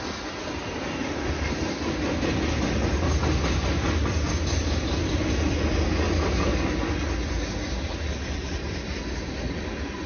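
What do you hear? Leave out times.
Freight train passing on the rails.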